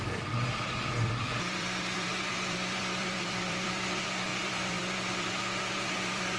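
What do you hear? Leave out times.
Countertop blender with a glass jar running at high speed, blending chopped cabbage and water into juice.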